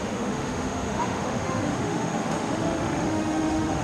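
Steady rushing noise of rain and flowing floodwater.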